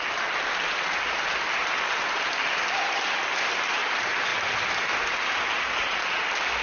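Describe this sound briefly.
Concert audience applauding steadily in a reverberant concert hall.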